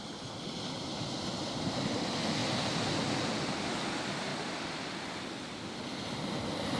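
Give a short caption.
Sea surf breaking on a beach.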